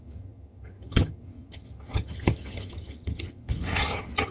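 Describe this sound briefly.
Plastic packaging and bubble wrap on bagged pins and charms crinkling as it is handled, with a string of sharp taps and clicks of items set down on a table.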